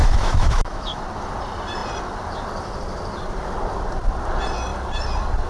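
Wind rumbling on an outdoor nest-camera microphone, cut off abruptly about half a second in. Then quieter outdoor ambience with a few short, high bird chirps and calls.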